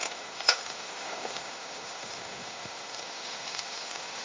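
A whole chicken sizzling in a cast-iron pot over a campfire: a steady high hiss, with a few sharp pops in the first second.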